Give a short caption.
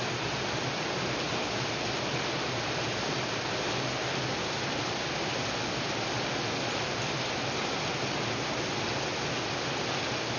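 Heavy rain pouring down steadily, a dense, even hiss of downpour that does not change.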